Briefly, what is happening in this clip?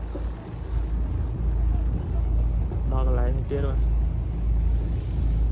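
Sightseeing boat's engine running with a steady low rumble.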